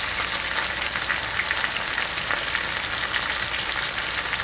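Chicken and diced apples frying in a pan on the stove: a steady sizzling hiss with fine crackling pops.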